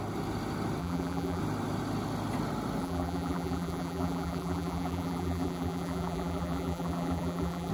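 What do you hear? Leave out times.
John Deere 5100M tractor's four-cylinder diesel idling just after starting.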